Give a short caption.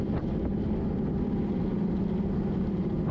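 A vehicle engine running steadily and continuously.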